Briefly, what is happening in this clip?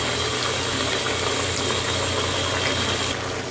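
Crabs and squash in coconut milk simmering in a wok, a steady bubbling hiss with scattered small pops over a low steady hum.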